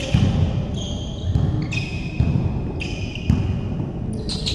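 A basketball being dribbled on a hard court, bouncing roughly every half second, with short high squeaks in between.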